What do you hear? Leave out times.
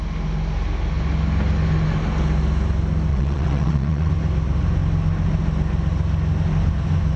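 Twin Cummins QSC 600 hp marine diesel engines driving Hamilton water jets, running at low harbor speed with a steady low drone.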